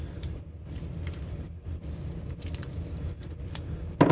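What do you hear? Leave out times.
Green painter's masking tape being peeled off a freshly painted guitar body, with tearing and crackling and the crinkle of loose tape and masking paper.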